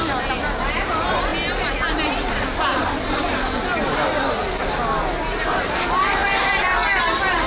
秀美市場, 新莊區, New Taipei City - Traditional marke
Traditional vegetable market, Binaural recordings, ( Sound and Taiwan - Taiwan SoundMap project / SoundMap20121115-29 )
15 November 2012, 17:59